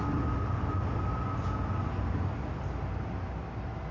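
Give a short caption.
Running noise of a Hong Kong MTR M-Train EMU heard inside a moving car.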